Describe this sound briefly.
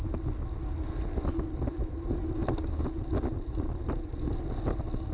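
Wind buffeting the microphone of a camera moving along with a road bike at riding speed, a steady loud rumble mixed with tyre and road noise on asphalt. Small knocks from the bumpy road come through now and then.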